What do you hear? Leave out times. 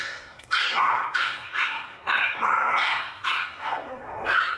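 Small chihuahua barking and yipping excitedly in quick runs of short, high calls, again and again with brief pauses.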